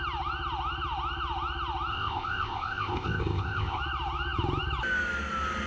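Police siren on a fast yelp, rising and falling about two and a half times a second, over a motorcycle engine that revs up briefly about three seconds in. The siren cuts off about five seconds in.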